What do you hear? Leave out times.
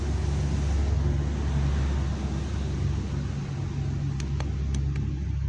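Steady low rumble and hiss of background noise.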